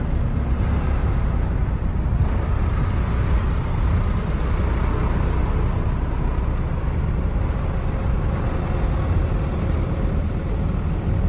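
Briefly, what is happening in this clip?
Diesel tractor engines running as tractors drive past close by.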